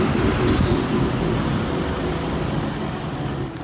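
Outdoor street ambience on a phone microphone: a low, uneven rumble with no single clear event.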